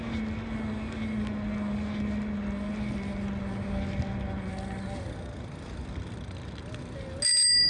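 E-bike riding on pavement: wind and tyre noise with a steady motor hum that stops about four and a half seconds in. Near the end a bicycle bell rings once, loud and bright, dying away within about half a second, a warning to walkers ahead.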